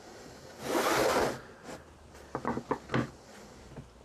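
A wooden board slid across a wooden bench top with a single short rub, followed by a few light knocks as wooden pieces are set down in place.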